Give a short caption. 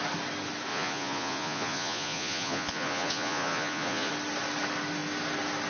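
Electrolux Z330 vacuum cleaner running steadily: a constant motor hum over a dense rush of air, with a few small clicks.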